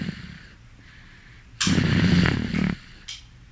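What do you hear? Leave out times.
A sleeping person snoring in a slow, even rhythm.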